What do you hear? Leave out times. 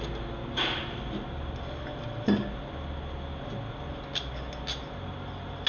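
Parts of a Toyota U250E automatic transmission being handled and set down on a metal workbench: scattered metallic clinks and knocks.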